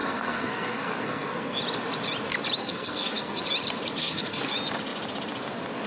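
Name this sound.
frog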